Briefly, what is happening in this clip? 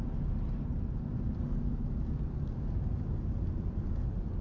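Lawn mower engine running steadily under load while cutting grass.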